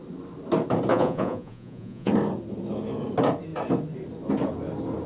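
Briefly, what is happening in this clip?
Pool balls and cues clacking and knocking around a coin-operated bar pool table, about a dozen sharp knocks spread out at irregular intervals over a low murmur of voices.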